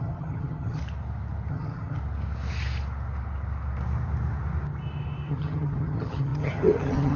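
Steady low drone of distant freeway traffic, with a short high bird call a little past the middle and a brief voice near the end.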